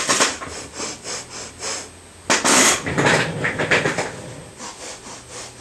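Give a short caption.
Rapid sniffing through the nose.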